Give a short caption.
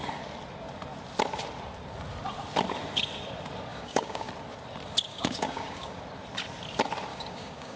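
Tennis rally.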